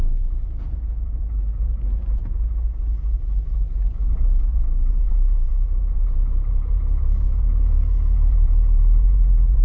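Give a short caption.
Scania V8 diesel truck engine heard from inside the cab, pulling away and working up through the gears, its low drone stepping in pitch with each gearchange.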